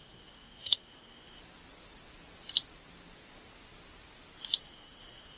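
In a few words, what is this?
computer mouse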